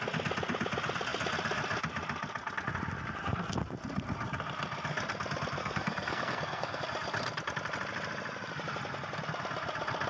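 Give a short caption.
Fishing boat's engine running steadily, a fast, even chugging with no let-up.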